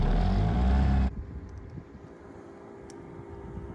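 Sailboat's outboard motor running, then cut off abruptly about a second in, leaving a much quieter steady background of wind and water.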